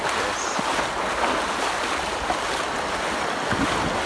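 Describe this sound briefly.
Small waves breaking and washing onto a sandy beach, a steady rush of surf, with wind on the microphone.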